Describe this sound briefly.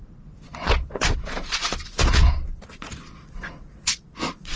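Small metal screws clicking and rattling as fingers pick through a plastic compartment organizer box, with irregular taps and scrapes of parts and plastic boxes being handled on a work mat.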